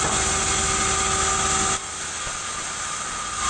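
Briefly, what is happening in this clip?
Vertical band sawmill cutting durian wood.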